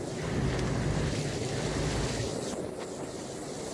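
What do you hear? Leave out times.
Heavy rain and floodwater rushing along a flooded street.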